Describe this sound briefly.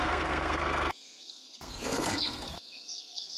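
An engine running steadily.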